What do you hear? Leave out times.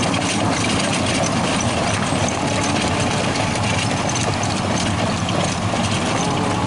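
Hoofbeats of a four-in-hand team of German riding ponies trotting on arena sand while pulling a driving carriage.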